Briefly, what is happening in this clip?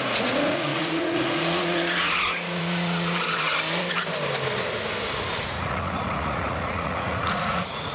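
Drag-racing pickup's 5.9 Cummins 12-valve turbo diesel, nitrous-fed, revving and accelerating hard on the strip, its note rising and falling several times, with another race car's engine and some tire noise mixed in. The sound changes abruptly a few times between shots.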